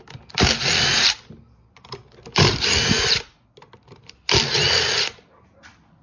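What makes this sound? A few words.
impact driver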